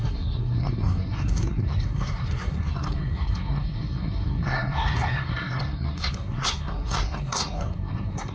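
Close-up eating: chewing, then crisp crunching bites into a fresh cucumber stick dipped in chili paste, three sharp crunches a little after the halfway point. A brief animal call sounds in the background about five seconds in.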